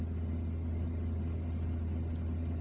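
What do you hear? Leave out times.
A vehicle's engine drone and road noise heard from inside the cab while driving, a steady low hum.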